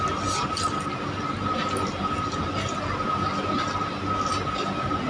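Close-up wet mouth sounds of someone eating noodles by hand: moist chewing with a few sharp smacking clicks. A steady faint high-pitched tone runs underneath.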